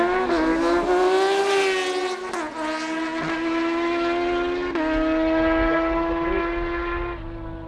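Two motorcycles accelerating hard at full throttle on a drag-race run, engines revving high. The pitch climbs and drops sharply at an upshift about two seconds in and another about four and a half seconds in. The sound fades as the bikes pull away near the end.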